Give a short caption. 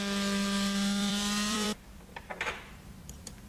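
Electric oscillating special cutter (VAG 1561) running with a steady pitched whine as its short bent knife cuts through the urethane adhesive bead at the lower edge of a rear window.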